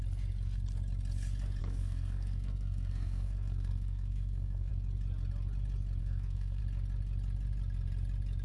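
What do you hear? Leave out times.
A tow truck's engine idling steadily, a low, even hum.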